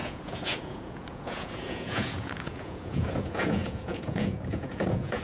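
A series of knocks and clunks from cabinet doors and fittings in a semi-truck sleeper cab being handled, the loudest a few at a time between about three and a half and five seconds in.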